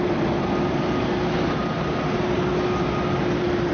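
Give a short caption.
Diesel engine of a semi tractor without a trailer running as the truck rolls slowly past and pulls into a gateway, a steady low rumble.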